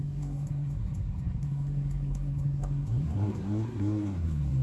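Honda S2000's four-cylinder engine idling, heard from inside the cabin. About two and a half seconds in it revs once, rising and falling, dips briefly, then settles back to a steady idle.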